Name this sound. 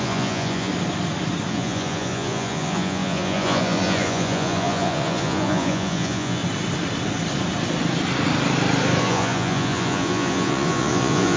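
traffic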